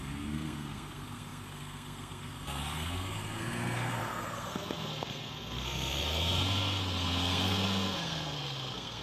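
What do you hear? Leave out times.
Off-road vehicle engine running.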